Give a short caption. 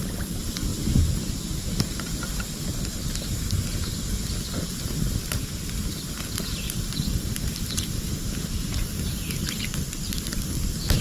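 Wood fire crackling, with a few sharp pops scattered through, over a low steady rumble.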